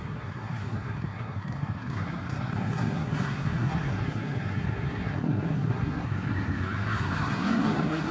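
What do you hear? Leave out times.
Motorcycle engines running during a group ride, their pitch rising and falling as the riders work the throttle.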